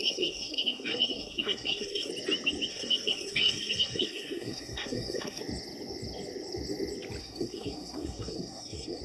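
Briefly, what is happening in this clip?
Crickets trilling steadily through the night.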